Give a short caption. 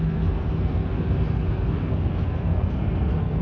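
City bus engine and road noise heard from inside the cabin while the bus drives, a steady low drone.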